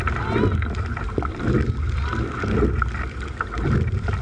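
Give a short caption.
Wind buffeting the microphone and water rushing along a rowing boat's hull.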